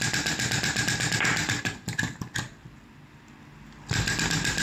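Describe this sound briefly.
Flame-eater (vacuum) model engine running on a small spirit-lamp flame, its strokes making a rapid, even clatter. A few sharp clicks come first.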